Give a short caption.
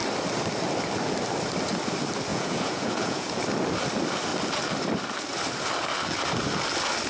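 Snowblades sliding and carving over packed snow, a rushing hiss that swells and fades with each turn, mixed with wind buffeting the microphone.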